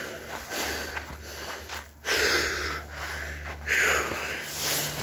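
A person breathing in uneven, noisy puffs, loudest about four seconds in.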